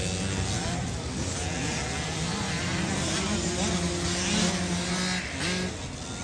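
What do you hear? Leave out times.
Small mini-motocross dirt bike engines (50cc and 65cc class) running and revving, pitch rising and falling as the riders work the throttle.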